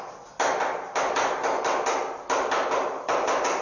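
Chalk knocking and scraping on a chalkboard as a word is written: a quick, uneven series of sharp taps, each with a short ring after it.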